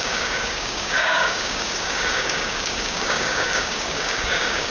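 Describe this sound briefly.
A cyclist breathing hard while pedalling along a rutted dirt track: about five short, loud breaths or sniffs scattered through the stretch.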